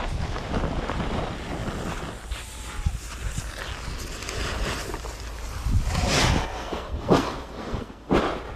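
Wind rumbling on the microphone, with a few sharp swishes about a second apart in the second half.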